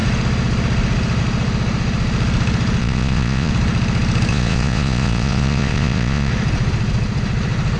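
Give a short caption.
Vehicle engine running steadily at an even speed, a constant low hum with no change in pitch.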